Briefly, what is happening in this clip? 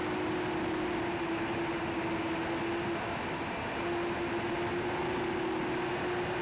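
Hubsan H501SS quadcopter's brushless motors and propellers running hard on a 3S battery, heard from its onboard camera as a steady buzzing hum whose pitch wavers slightly with the throttle.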